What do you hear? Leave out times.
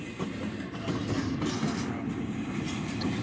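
A train rolling past, a steady loud rumble of wheels on rails.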